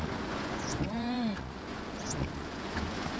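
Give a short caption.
Heavy rain from a summer thunderstorm pelting a car's roof and windshield, a dense steady hiss with irregular low drumming.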